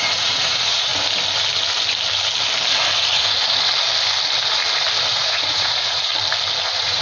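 Chopped tomato and whole spices frying in hot oil in a kadai, a steady sizzle, with a spatula coming in to stir near the end.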